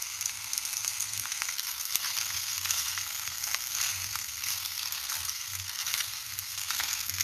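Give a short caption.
Rice, carrots and onion frying in rendered pork fat in a pan: a steady sizzle with short clicks of the stirring spatula.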